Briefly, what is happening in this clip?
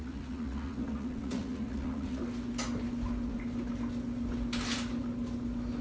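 Kitchen handling noises over a steady low hum.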